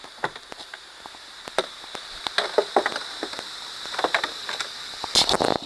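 Scattered small clicks and knocks, with a short burst of louder knocks about five and a half seconds in, over a faint steady high-pitched tone.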